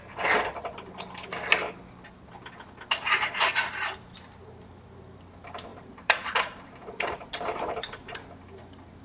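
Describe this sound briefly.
Steel machine-skate parts and ball bearings being handled and fitted together by hand: irregular metal clicks and clinks with short scraping rubs, coming in several clusters.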